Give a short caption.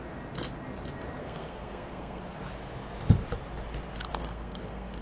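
Scattered computer mouse clicks and keyboard keystrokes over a faint low hum.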